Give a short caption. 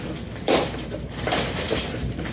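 Scissors snipping plastic packaging off a toy foam-dart blaster.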